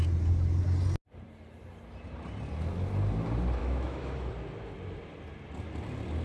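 Street traffic: road vehicles running past with a low rumble. The sound cuts out abruptly about a second in, then returns as passing traffic that swells and eases.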